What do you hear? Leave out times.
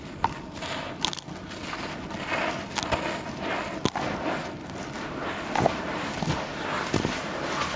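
Hands crumbling and squeezing charcoal slabs in water: wet, squelching crushing with a dense, irregular crackle of small clicks as pieces break apart.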